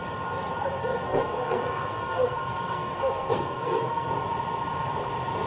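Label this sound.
electric train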